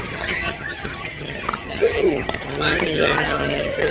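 Distant, indistinct voices of players and spectators at a youth baseball game, including a short falling call about halfway through and a longer held call near the end. A few faint sharp clicks are heard between them.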